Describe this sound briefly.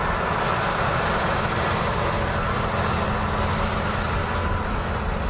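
Big Fendt tractor's six-cylinder diesel running steadily under load while pulling a soil leveller, a low engine drone under a steady rushing noise.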